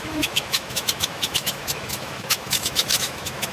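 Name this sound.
clicking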